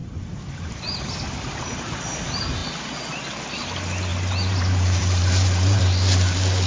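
Outdoor evening ambience: short chirping bird calls repeating over a steady hiss. A low steady drone comes in suddenly about three and a half seconds in, with light rustling on top near the end.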